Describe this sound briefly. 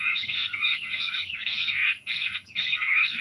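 A covey of bush quails calling together.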